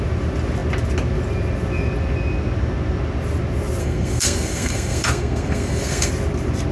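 Steady low hum of ship's machinery on the bridge, with a few sharp clicks and taps of chart-plotting instruments on the chart table. The loudest tap comes about four seconds in, with smaller ones after it.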